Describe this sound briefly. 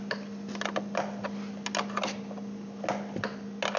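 Irregular small clicks and taps of metal hand tools working the latch and handle hardware on a plastic outboard cowling, over a steady low hum.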